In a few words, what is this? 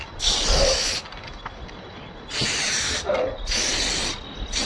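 spray paint can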